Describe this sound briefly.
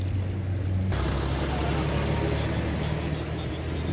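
Vehicle engines with a steady low hum.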